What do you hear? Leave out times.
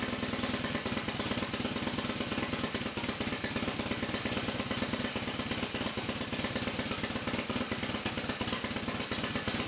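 1925 Harley-Davidson JDCB's F-head V-twin engine starting and running steadily, the first time it has run in decades.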